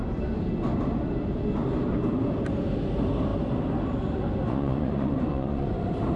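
Cairo Metro train rumbling steadily in an underground station, with a faint high whine near the end.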